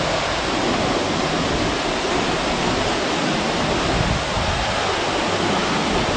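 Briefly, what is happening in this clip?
Steady rush of a tall twin waterfall plunging into its pool, an even unbroken noise with no change in level.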